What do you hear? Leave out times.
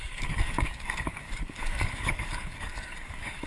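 Mountain bike running fast down a dirt singletrack: tyres on the trail with constant rattling and short knocks from the bike over roots and bumps, and wind buffeting the microphone.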